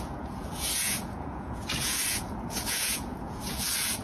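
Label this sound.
broom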